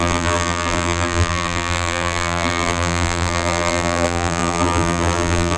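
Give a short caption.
Wind buffeting the microphone and sea chop against a small boat's hull.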